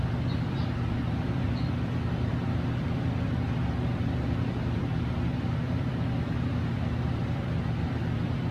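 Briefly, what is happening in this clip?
Steady low mechanical hum of a running appliance, unchanging throughout.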